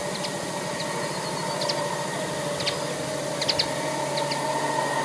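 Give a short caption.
Class 70 diesel locomotive approaching, its engine a faint steady drone with a few held tones that grows slowly louder. Birds chirp briefly now and then.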